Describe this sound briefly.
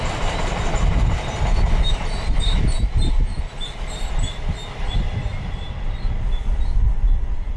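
Container freight train passing at speed.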